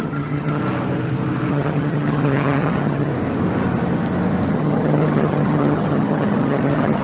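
Piston engines of twin-engine propeller bombers in flight, a steady drone that grows a little louder over the first few seconds and then holds.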